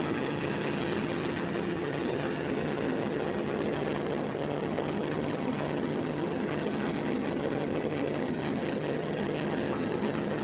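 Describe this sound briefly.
Freight cars rolling past close by, their steel wheels rumbling and clicking steadily over the rails.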